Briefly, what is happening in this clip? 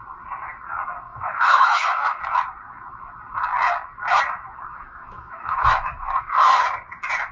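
A recording played back through a phone's small speaker.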